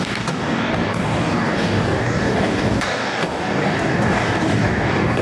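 Skateboard rolling on a wooden mini ramp, a steady rumble of the wheels, broken by several sharp clacks of the board striking the ramp and its metal coping; the sharpest comes about two and a half seconds in. The clacks are a backside disaster revert being done on the coping.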